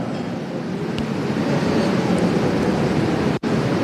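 Steady, even background hiss with no voice, broken by a very brief dropout near the end.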